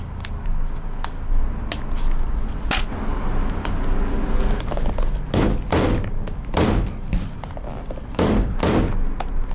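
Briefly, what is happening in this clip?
Small metal eyelets and lacing hooks clinking as they are handled, with scattered sharp clicks.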